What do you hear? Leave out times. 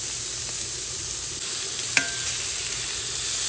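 Sliced steak sizzling in olive oil in a cast-iron skillet, with a steady hiss. A wooden spatula now and then scrapes and knocks against the pan as the pieces are turned.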